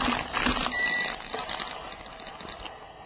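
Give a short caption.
Wheels of a home-built electric longboard rolling fast on asphalt, a steady rush of road noise with a faint electric motor whine.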